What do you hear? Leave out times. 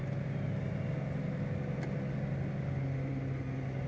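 New Holland T7.245 tractor's six-cylinder diesel engine running steadily under load as it pulls a tillage implement, heard from inside the cab.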